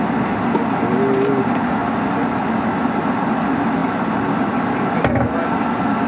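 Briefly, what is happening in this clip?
Steady hum and hiss of the space station cabin's ventilation fans and equipment, with a thin steady whine, in a closed module.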